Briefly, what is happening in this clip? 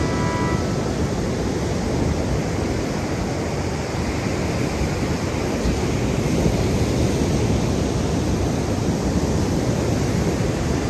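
Ocean surf and wind: a steady rushing noise, heaviest in the low range, with wind on the microphone.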